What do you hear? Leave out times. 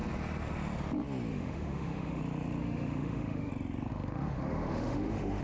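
Enduro dirt-bike engine being ridden, its pitch repeatedly rising and falling as the throttle opens and closes, with wind on the microphone.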